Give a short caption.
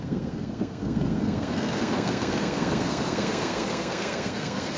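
Eurocopter AS350 Écureuil helicopter lifting off and flying by: steady rotor beat under a thin high turbine whine.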